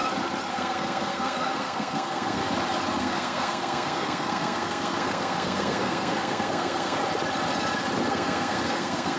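Can-Am Maverick side-by-side's engine running steadily while engine braking in four-wheel-drive low range, holding the machine back on a steep downhill.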